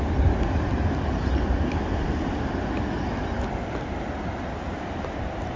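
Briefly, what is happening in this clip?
Steady rushing of ocean surf breaking on the beach, with a low rumble of wind on the microphone.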